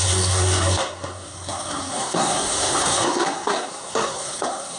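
Onion, chilli and ginger-garlic masala sizzling in oil in a metal kadai while a metal ladle stirs and scrapes it, with several sharp clinks of the ladle against the pan in the second half.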